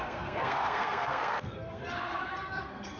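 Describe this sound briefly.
Basketball game sounds in a gym, heard from the stands: a ball bouncing on the hardwood under a steady mix of spectators' voices, with several short, louder bursts of crowd noise as shots go in. The sound breaks off abruptly at each cut between game clips.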